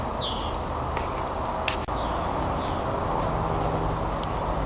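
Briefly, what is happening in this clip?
Honeybees humming steadily from an open hive and the frames of bees being handled.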